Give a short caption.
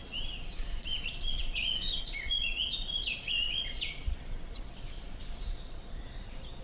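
Small birds chirping and twittering, a dense run of short high calls one after another, over a faint low rumble.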